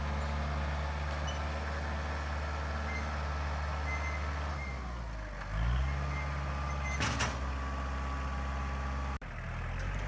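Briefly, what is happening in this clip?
Kubota compact tractor's diesel engine working a front-end loader, its pitch dropping and climbing as it is throttled up and down.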